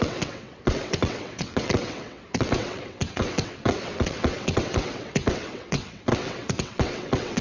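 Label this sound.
firework cake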